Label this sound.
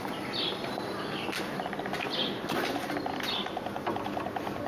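bird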